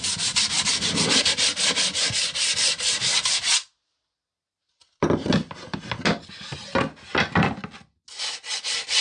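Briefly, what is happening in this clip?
Hand sanding a pine board with a homemade wooden sanding block fitted with a hook-and-loop pad and sanding disc: quick back-and-forth scrubbing strokes, in several spells with short pauses between.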